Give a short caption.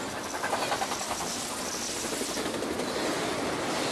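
Double-stack container freight train rolling past close by: a continuous rumble and clatter of the wagons.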